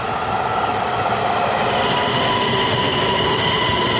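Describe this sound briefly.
Electric multiple-unit passenger train pulling into the platform and slowing.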